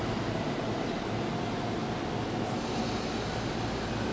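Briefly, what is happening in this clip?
Yamanote Line electric commuter trains running on the rails in a steady rumble. Several motor whines rise in pitch as trains gather speed.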